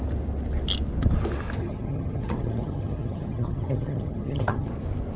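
Boat engine idling with a steady low hum, with a few faint clicks and knocks over it.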